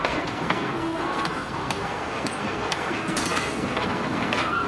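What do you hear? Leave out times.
Loaded BGKF grain hopper wagons rolling past, their wheels clicking and clattering over the rail joints, with short wheel squeals now and then.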